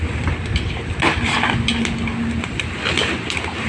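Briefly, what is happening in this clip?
Wood fire under a talyasi crackling, with scattered sharp pops and ticks.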